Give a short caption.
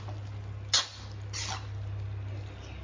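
Perforated metal spatula pressing and mashing soft cooked pumpkin in a metal kadhai: soft squishing with several short scrapes of metal on the pan.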